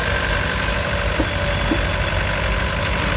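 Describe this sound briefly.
Diesel engines of heavy road-building machines running steadily.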